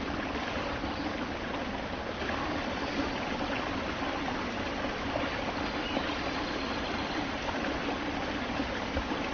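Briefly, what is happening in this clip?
Steady sound of running water rushing and splashing, unchanging throughout.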